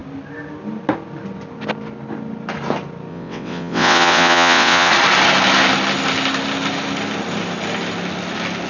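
A few light clicks, then uncooked rice grains poured: a loud rushing rattle that starts suddenly about three and a half seconds in and eases after a couple of seconds but keeps going.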